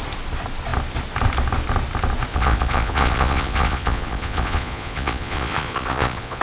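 Magnetic screwdriver turning a small screw out of the plastic base of a Dell Inspiron 1501 laptop: a stream of small irregular clicks and scrapes with low handling bumps.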